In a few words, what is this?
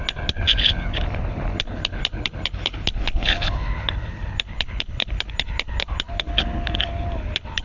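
chisel on rock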